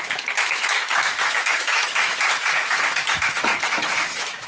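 Audience applauding at the end of a talk: many hands clapping together, thinning out and fading away near the end.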